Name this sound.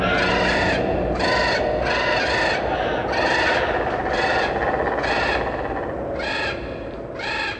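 bird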